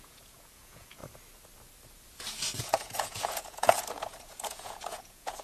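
Small clicks, taps and rubbing as a micro RC crawler and loose rubber tires are handled and stacked on a wooden tabletop. Sparse and faint at first, busier from about two and a half seconds in.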